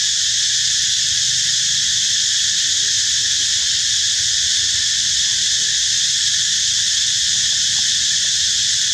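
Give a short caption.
Steady, unbroken high-pitched chorus of insects, holding the same level throughout.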